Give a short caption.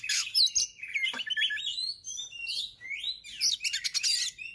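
Oriental magpie-robin (kacer) singing.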